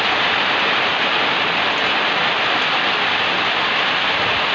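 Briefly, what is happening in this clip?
Heavy downpour of rain hissing steadily.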